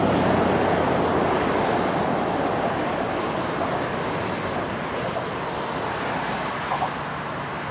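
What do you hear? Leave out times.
Road traffic and a REM light-metro train passing alongside on the bridge.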